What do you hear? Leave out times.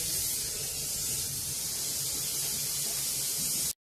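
Steam hissing steadily from a small narrow-gauge steam locomotive.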